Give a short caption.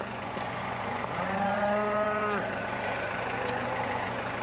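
Cattle mooing.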